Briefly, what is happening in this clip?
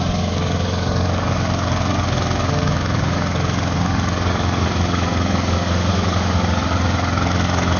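Gas-powered walk-behind push lawn mower running steadily while cutting grass, its single-cylinder engine giving an even low drone.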